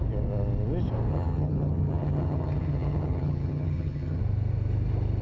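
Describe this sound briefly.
Suzuki GS500E's air-cooled parallel-twin engine running steadily while the motorcycle cruises at low road speed, with wind noise over it.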